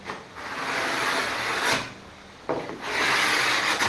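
A homemade card scraper, cut from a piece of saw disc, scraped along the wooden runner of a table-saw crosscut sled in two long strokes of about a second and a half each. It is shaving down the spots where the runner was catching in the saw's guide slot.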